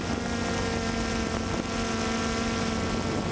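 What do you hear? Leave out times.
DJI Phantom 2 quadcopter's motors and propellers buzzing steadily in flight, their pitch shifting now and then as it manoeuvres, with wind noise on the microphone.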